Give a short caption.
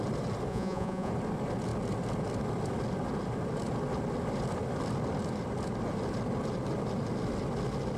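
Steady loud rushing noise inside a chase vehicle: wind and road noise.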